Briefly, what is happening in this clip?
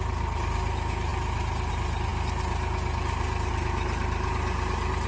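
Powertrac 434 tractor's diesel engine running steadily under load as it pulls a potato digger through the soil.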